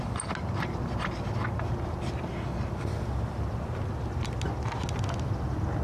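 Scattered sharp clicks and light knocks over a steady outdoor background hiss, with a small cluster of clicks about four seconds in.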